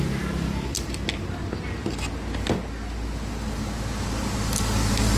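Sharp little clicks and taps of plastic parts as a cheap cordless drill's housing and collar are handled and pried at, about seven in all, the loudest a bit past two and a half seconds in. Under them runs a low steady rumble that grows louder near the end.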